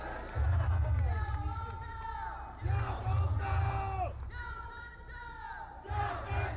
Protest against the government, A noncommissioned officer's death, More than 200,000 people live events, Sony PCM D50 + Soundman OKM II